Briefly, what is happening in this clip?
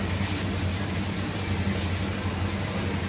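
A live seafood tank's aeration running: a steady low hum under the hiss of bubbles streaming up from the air stones.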